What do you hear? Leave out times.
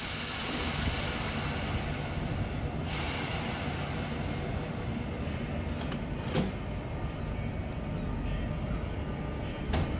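Northern Class 319 electric multiple unit moving off from the platform.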